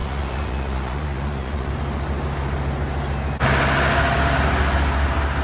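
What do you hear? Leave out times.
Sea surf on a sandy beach: waves breaking and washing up the shore.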